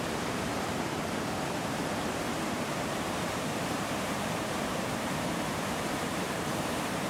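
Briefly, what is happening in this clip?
A river swollen with floodwater rushing in a steady torrent over and through a broken concrete crossing and its culverts.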